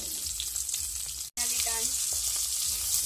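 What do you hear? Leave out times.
Pieces of hilsa roe frying in hot oil in a non-stick wok: a steady sizzle, with a spatula scraping and tapping in the pan as the pieces are moved.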